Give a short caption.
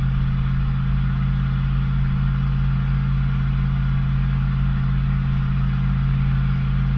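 Ford 460 big-block V8 (7.5 litre) running steadily under a towing load of about 9,000 lb, heard from inside the truck's cab as an even low hum with no change in pitch.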